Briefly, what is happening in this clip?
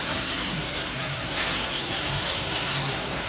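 Tomatoes, onions and green chillies sizzling in hot oil in a wok, stirred with a wooden spatula that gives a few faint scrapes.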